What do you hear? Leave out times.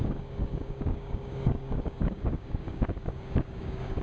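Wind buffeting a helmet-mounted microphone on a moving motorbike, with the Suzuki GSX-R 1000's inline-four engine humming underneath at steady cruising revs, its pitch rising and falling a little.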